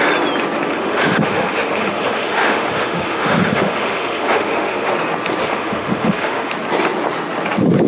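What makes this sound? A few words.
engine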